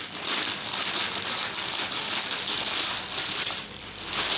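Plastic courier mailer bag crinkling and rustling as it is pulled open by hand, with louder crackles about half a second in and near the end.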